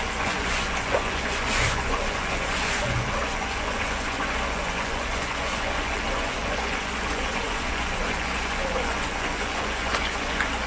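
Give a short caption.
Taro leaves in coconut milk simmering in a wok, a steady bubbling hiss.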